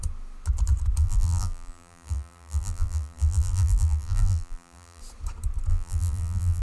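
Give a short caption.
Typing on a computer keyboard: quick bursts of keystrokes with short pauses between them.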